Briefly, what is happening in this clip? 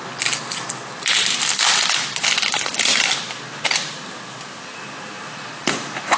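Plastic wrapper of a surprise egg crinkling and tearing in bursts as it is peeled off, with sharp clicks from the plastic capsule and rustling of the paper leaflet inside.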